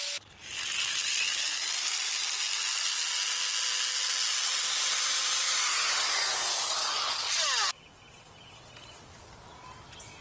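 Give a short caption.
Electric power tool cutting into a hickory limb, a harsh grinding-sawing noise with a motor whine, in two long runs with a quieter stretch of low hum between them.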